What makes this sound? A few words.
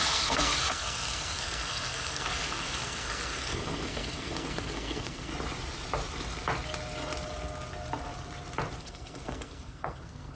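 frying food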